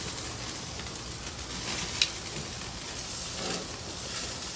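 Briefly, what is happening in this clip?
Sausages and shrimp sizzling on a hot gas grill: a steady frying hiss.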